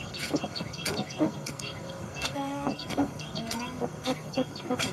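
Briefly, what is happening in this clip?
Chickens clucking.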